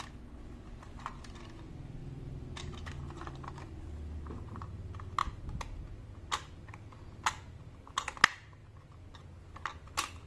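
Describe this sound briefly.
Hard plastic toy car being handled in the hands: a scattered run of light plastic clicks and taps.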